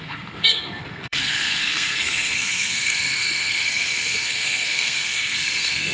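Brazing torch flame hissing steadily as it heats the copper capillary tube joint to braze it into the freezer's refrigerant line. The hiss starts suddenly about a second in, after a short click.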